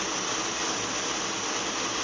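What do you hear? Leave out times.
Cockpit noise of an A-10 Thunderbolt II in flight: its twin turbofan engines and the rushing air make a steady hiss with a high whine held above it.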